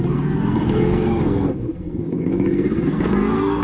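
Can-Am ATV engine revving hard under heavy load as the quad churns through deep mud. The revs climb, drop about two seconds in, climb again, then fall away at the end.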